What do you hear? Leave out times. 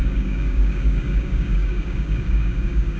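Steady low rumble of a moving vehicle.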